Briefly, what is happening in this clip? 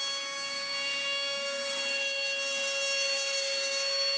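Robot-held high-speed deburring spindle running with a steady high whine, its rotary cutter working along the edge of a panel.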